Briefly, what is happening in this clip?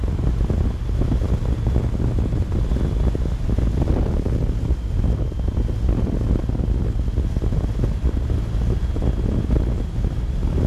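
Riding noise from a 1982 Yamaha XJ750 Seca motorcycle: wind rushing over the camera microphone with the air-cooled inline-four engine running underneath at a steady cruise, and a faint steady high whine.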